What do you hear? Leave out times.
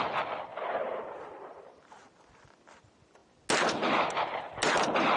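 Gunshots from a 9mm blowback AR-pattern pistol fitted with a tungsten-weighted bolt carrier and a shortened buffer, fired semi-automatically.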